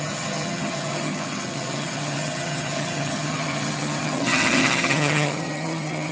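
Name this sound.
truck engine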